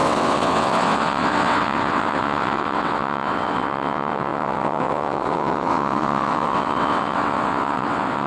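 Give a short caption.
A convoy of THW trucks and vans driving past one after another, their diesel engines and tyre noise swelling and fading several times as each vehicle passes.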